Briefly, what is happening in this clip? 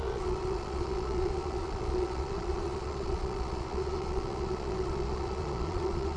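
A small engine running steadily at one constant pitch, with a low rumble of wind on the microphone.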